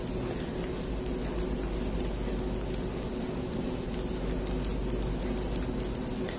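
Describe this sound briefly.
Knitting needles clicking faintly and irregularly as stitches are purled, over a low steady hum.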